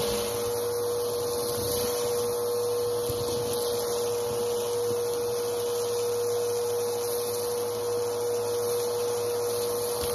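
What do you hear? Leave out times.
Bagless upright vacuum cleaner running at a steady pitch, its hose and brush tool vacuuming carpet littered with lint and small beads.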